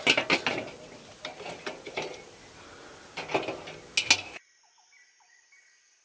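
Metal clinks and clanks of a charcoal kettle barbecue's grill grate and skewers being handled as halloumi and pepper skewers are turned, irregular knocks for about five seconds. It then cuts off abruptly to quiet outdoor air with a few faint bird chirps.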